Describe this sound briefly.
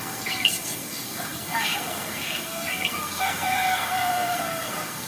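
Birds calling.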